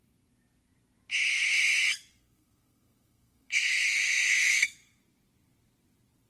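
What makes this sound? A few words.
barn owl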